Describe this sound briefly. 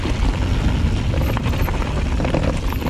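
Wind buffeting the microphone of a moving mountain bike, with the clatter and rattle of the bike rolling over a rough trail.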